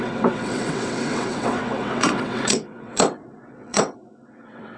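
Hammer lightly tapping a steel punch into an aluminium wire-rope ferrule to crimp it: a faint tap about half a second in, then five sharp metallic taps from about two seconds in, unevenly spaced.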